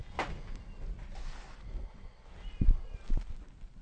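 Handling noise as a vinyl LP is set down onto a turntable platter: irregular low thumps and bumps with a few sharp clicks, the heaviest knocks near the end.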